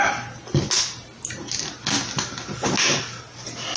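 Plastic water bottle being handled and set down on a table, then a metal fork clicking against a plate: a string of about eight separate sharp clicks and crackles, one with a dull knock about a second in.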